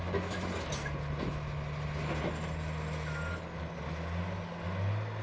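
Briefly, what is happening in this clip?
Heavy truck's diesel engine running with a steady low drone that shifts in pitch.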